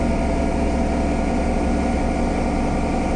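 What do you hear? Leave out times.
Scania K320UA bus's five-cylinder diesel engine running steadily, its tones drifting slowly in pitch.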